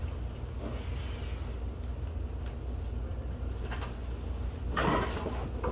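A person settling into a leather recliner with an acoustic guitar: faint shuffling and knocks, with one sharp thump about five seconds in, over a steady low hum.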